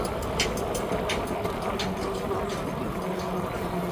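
Footsteps of someone walking on a paved boardwalk, a step about every two-thirds of a second, over a steady low hum.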